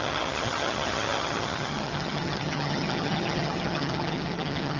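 Steady sound of water trickling and flowing through a beaver dam, becoming fuller and deeper about two seconds in.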